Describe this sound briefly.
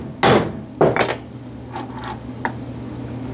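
Hammer blows on a wooden block, tapping the stepped pulley housing of a drill-press pull gear speed reducer together.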